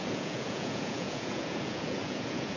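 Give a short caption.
White-water rapids rushing steadily over a rocky ledge, an even, unbroken rush of water.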